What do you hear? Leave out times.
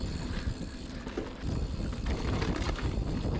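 Mountain bike ridden uphill on a dirt trail.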